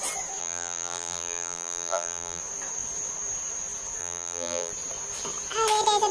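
Crickets chirping in one continuous high-pitched trill, with a few faint clicks.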